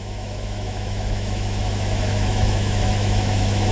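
Steady low electrical hum with an even hiss over it, slowly growing louder.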